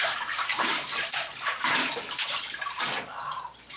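Water splashing as cupped hands scoop it from a plastic tub onto a face and let it stream back in, in repeated irregular splashes that thin out near the end, with one last sharp splash.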